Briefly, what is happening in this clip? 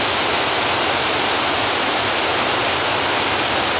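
A waterfall cascading down tiers of rock ledges, flowing steadily: an even, unbroken rush of water.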